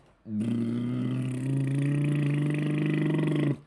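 A man making a long, low, drawn-out silly vocal noise with his tongue stuck out, held for about three seconds, with a small step up in pitch partway through.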